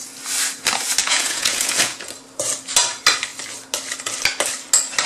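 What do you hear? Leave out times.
A plastic bag rustles as MSG is poured into a stainless steel mixing bowl.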